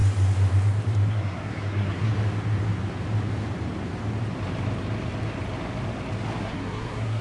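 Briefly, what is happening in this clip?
Ocean surf washing.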